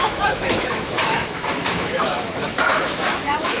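Candlepin bowling alley ambience: scattered wooden knocks and clatters of pins and balls, with faint voices in the background.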